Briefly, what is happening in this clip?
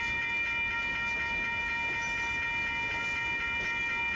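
Freight cars rolling past at a grade crossing, steel wheels clacking over the rail joints, while the crossing's warning bell rings steadily.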